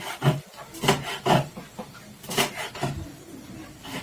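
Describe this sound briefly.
Knife cutting rolled pasta dough on a wooden board: a series of irregular short knocks.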